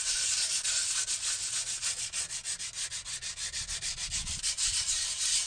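A strip of sandpaper rubbed by hand across the lining of a drum-brake shoe, in quick back-and-forth strokes several times a second, scuffing the shoe's friction surface.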